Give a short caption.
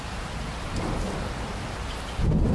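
Steady rain falling.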